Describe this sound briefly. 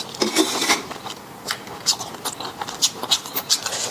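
Close-miked eating sounds of a person chewing shellfish: wet mouth clicks and smacks scattered through.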